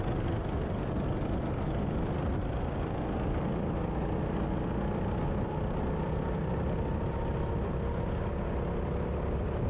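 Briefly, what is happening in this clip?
Go-kart engine running hard, its pitch rising and falling again and again as the throttle opens and closes.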